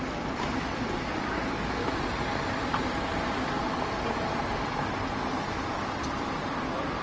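Steady rumble of city street traffic, with a faint engine hum under it.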